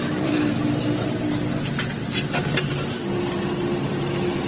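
Motor vehicle engine running steadily, giving a constant low hum, with a few light clicks about one and a half seconds in.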